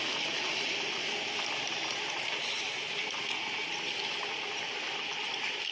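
Steady outdoor background hiss with a few faint ticks and taps, two of them close together about five and a half seconds in.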